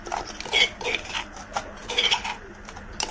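Steel spoon scraping and stirring through wet, gritty slate-pencil paste in a stone mortar, a series of short scrapes and clinks of metal on stone.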